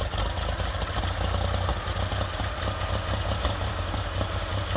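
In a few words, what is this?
tractor engine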